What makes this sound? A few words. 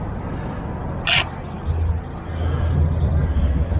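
city ambience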